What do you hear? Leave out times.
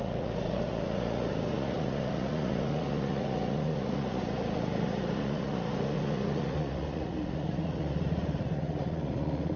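A Toro Wheel Horse riding mower's 16 hp Briggs & Stratton engine running steadily while the mower is driven at low speed.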